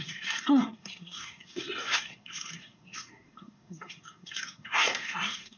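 Braised pork ribs being torn apart by hand and chewed: irregular wet squishing, smacking and tearing sounds, with a short hum from the eater about half a second in.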